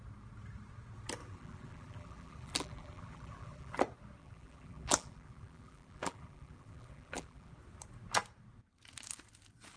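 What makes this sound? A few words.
slime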